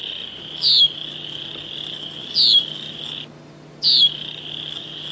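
Field ambience: a steady high insect trill, crickets, with a short falling chirp repeating about every one and a half seconds. The sound drops out for about half a second a little past halfway, then carries on.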